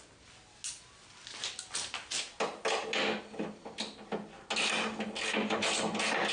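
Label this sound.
ratchet wrench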